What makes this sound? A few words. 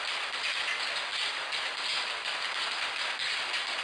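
dog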